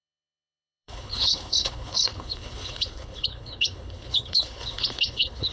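Chick chirping: a quick, irregular run of short, high peeps that starts about a second in, over a faint low background noise. It is the end-of-time signal of a countdown timer.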